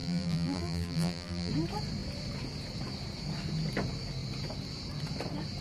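A steady, high-pitched chorus of insects trilling without a break, over a low steady hum, with a few faint clicks.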